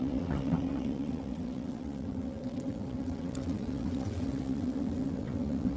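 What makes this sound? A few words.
excavator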